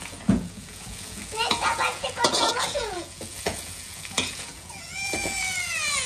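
Metal spatula stirring and tossing noodles in a black iron wok, with sharp knocks of the spatula on the pan and light sizzling. From about two-thirds of the way in, a child's high, drawn-out whining cry rises over it and becomes the loudest sound.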